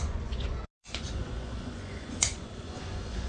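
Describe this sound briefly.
Hand scissors snipping through thick leather.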